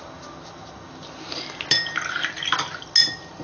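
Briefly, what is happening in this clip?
Glass dropper clinking against a small glass ink bottle as it is put back in and the cap is closed.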